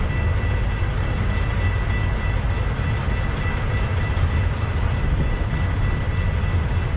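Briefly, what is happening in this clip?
CN double-stack intermodal container train passing slowly over a temporarily repaired level crossing. The well cars' wheels make a steady low rumble, with a thin steady high tone over it.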